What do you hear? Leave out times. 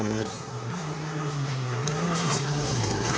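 Rally car engines revving high and dropping back again and again as the cars brake and accelerate through a gravel corner, one car after another.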